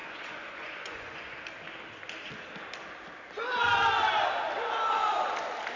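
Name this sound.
table tennis ball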